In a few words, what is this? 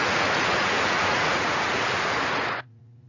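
noise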